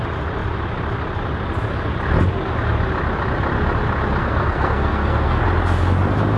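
Scania V8 truck engine running loud through an open exhaust as the truck pulls away, with a short burst of noise about two and a half seconds in. Its engine note climbs steadily in the last seconds as it accelerates.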